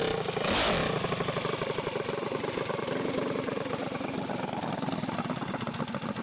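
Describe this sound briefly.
Small minibike engines running hard at high revs, pitch rising and falling as they rev.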